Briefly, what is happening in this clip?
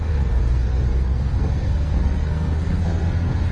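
Off-road 4x4's engine driving through snow.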